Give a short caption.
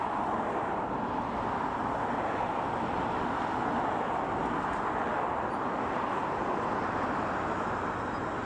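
Colas Rail Freight Class 70 diesel locomotive running light engine.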